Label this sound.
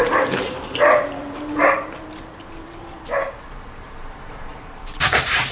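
knife chopping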